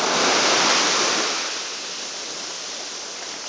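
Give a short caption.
Ocean surf breaking on a beach: a steady wash of water that swells loud as each wave comes in and fades between.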